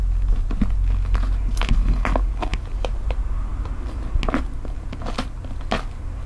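Cloud slime, slime made with instant-snow polymer, being stretched and torn apart by hand, giving soft crinkly tearing and crackling with irregular sharper snaps, the loudest about two seconds in.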